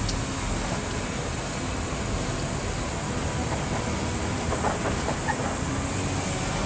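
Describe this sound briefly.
Steady low rumbling noise with a hiss over it, unbroken and without any clear rhythm or single event.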